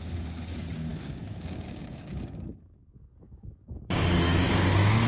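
Stihl 088 two-stroke chainsaw engine running steadily at a low speed. It stops abruptly about two and a half seconds in. After a second or so of near silence it comes back suddenly, running louder and faster near the end.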